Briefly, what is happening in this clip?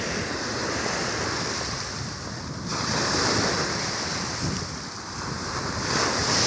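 Choppy lake waves splashing and washing, with wind buffeting the microphone; the wash swells louder several times as waves break close by.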